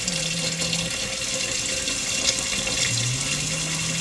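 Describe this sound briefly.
Kitchen tap turned on and running steadily, water filling a pot of washed rice.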